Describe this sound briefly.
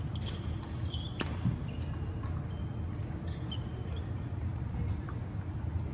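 A badminton rally on a wooden court: irregular sharp clicks of rackets striking the shuttlecock, with short high squeaks of shoes on the floor, over a steady low hum of the large hall.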